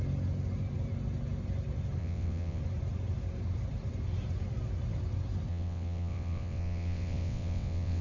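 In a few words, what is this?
car engine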